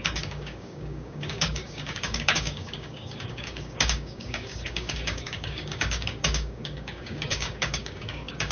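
Typing on a computer keyboard: irregular keystroke clicks with a few louder taps.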